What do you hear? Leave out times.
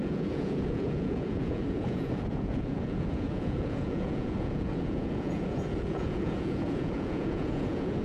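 Passenger coaches of a steam-hauled train running at speed, heard from a carriage window. A steady rolling rumble carries light clicks of the wheels over rail joints.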